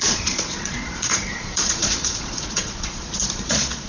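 Typing on a computer keyboard: about a dozen faint, irregularly spaced keystrokes.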